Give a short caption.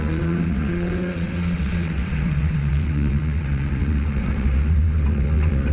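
A front-wheel-drive Honda race car's engine heard from on board under racing load.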